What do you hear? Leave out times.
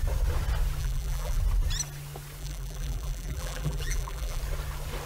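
Waterhole ambience: a bird gives short, high chirps a few times, over a low, steady rumble.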